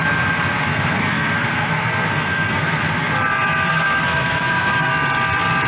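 HO scale model freight train rolling past, its cars' wheels giving a steady rumble and hiss on the track. About three seconds in, a steady high ringing of several tones joins and holds.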